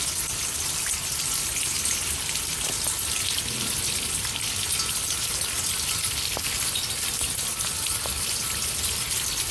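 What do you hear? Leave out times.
Rainwater pouring and splashing down through the cups of a copper lotus-cup rain chain, over steady rain with scattered drips.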